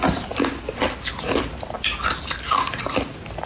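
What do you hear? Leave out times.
Hard white ice being bitten and chewed: a steady run of crisp crunches and cracks, with several louder spells of heavy crunching.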